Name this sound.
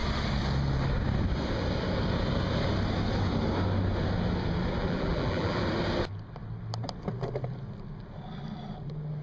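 wind noise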